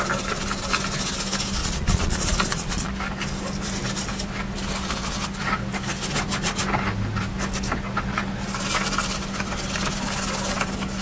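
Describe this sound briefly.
Small bristle brush scrubbing a small metal speedometer bracket in a pan of cleaning liquid: a faint, rapid, uneven scratching, over a steady low hum.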